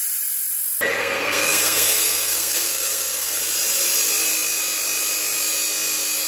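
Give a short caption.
Abrasive cut-off saw (chop saw) grinding through square steel tubing.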